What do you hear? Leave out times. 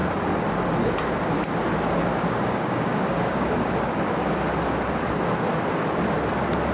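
Steady, loud rushing noise with no speech in it.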